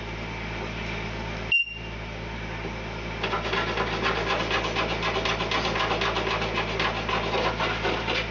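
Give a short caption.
A caique parrot scrunching and tearing a paper tissue with its beak and feet, in two long stretches of fast scratchy rustling.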